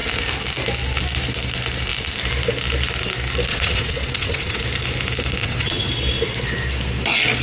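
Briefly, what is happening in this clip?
Sliced onions sizzling in hot oil in an earthenware clay pot.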